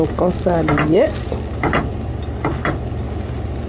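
Egg-and-bread omelet frying in a nonstick pan with a low sizzle, while a metal utensil scrapes and taps against the pan several times.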